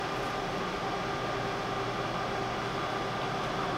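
Steady fan-like hiss with a few faint constant tones in it, an even machine background that does not change.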